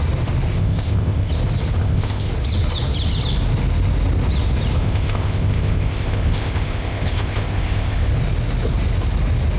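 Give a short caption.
Vehicle driving along a rough cobbled stone track: a steady low engine and road rumble, with wind buffeting the microphone.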